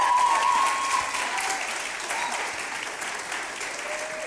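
Audience applauding with a high cheer over it at first, loudest in the opening second or so and then dying down slowly.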